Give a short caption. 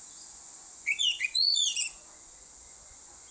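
Orange-headed thrush singing.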